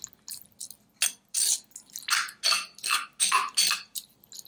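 Metal spoon stirring raw shrimp in lime juice in a stone molcajete: a string of irregular wet squelches and scrapes, thickest between about a half and three and a half seconds in.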